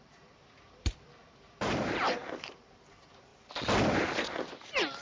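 Rifle gunfire in a staged firefight: a single sharp shot, another about a second and a half later, then a burst of rapid fire shortly after and a longer stretch of rapid fire from about three and a half seconds in.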